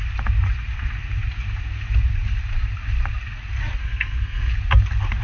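Steady low rumble aboard a small wooden outrigger fishing boat at sea, with a few scattered knocks and taps as a handline is hauled in over the side.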